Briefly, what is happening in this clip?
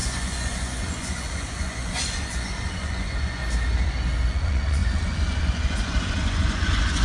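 BNSF freight train moving away along the track.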